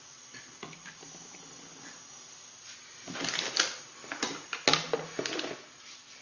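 Handling noise close to the microphone: a few faint clicks, then about halfway through a loud, irregular run of knocks and rustles as things are picked up and set down near it.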